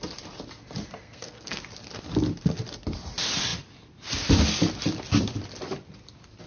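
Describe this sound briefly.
Packaging crinkling and rustling in irregular bursts as a sewing machine's box is emptied.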